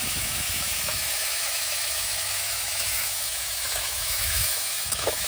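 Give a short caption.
Chopped tomatoes and masala frying in a metal kadai with a steady sizzle, while a spatula stirs and scrapes against the pan with an occasional sharp knock.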